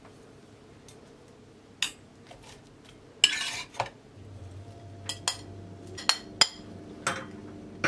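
Metal spatula scraping and clinking against ceramic plates as food is lifted off a serving platter onto a plate: a longer scrape about three and a half seconds in, then several sharp clinks.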